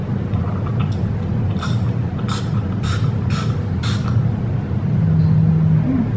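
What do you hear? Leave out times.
Pump spray bottle misting five short sprays into the mouth.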